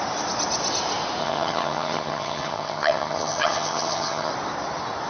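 A Pumi puppy gives two short, high yips about two and a half seconds in, half a second apart, each sweeping up in pitch, over a steady low hiss.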